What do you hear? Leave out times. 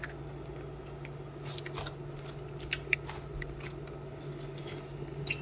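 Eating sounds: crunching and chewing of crisp, sour mango, with scattered light clicks and taps as the slices are handled and dipped in bagoong. A faint steady low hum sits underneath.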